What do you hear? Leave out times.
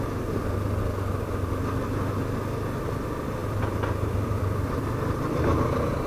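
Honda CB500F parallel-twin engine running while the motorcycle is ridden along, under a steady rush of wind on the helmet microphone.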